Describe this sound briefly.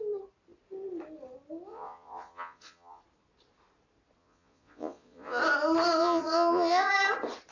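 A young child's high voice singing and vocalising in drawn-out, gliding notes.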